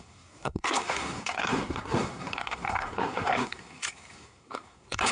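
Two pistol shots about four and a half seconds apart, one about half a second in and one near the end, each with a short ring after it. Between them come clicks and rattles of a one-handed reload: the pistol set back in its holster with the slide locked to the rear, a fresh magazine seated, and the slide sent forward on the draw.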